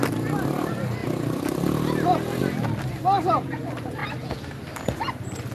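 People talking, several voices over one another, with two sharp knocks: one just after the start and one near the end.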